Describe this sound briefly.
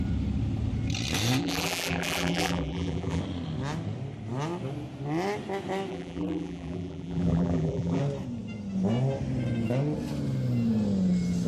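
Bozozoku-style modified cars with straight-through exhausts revving their engines over and over as they roll past one after another, the pitch swelling up and dropping back in quick rhythmic blips.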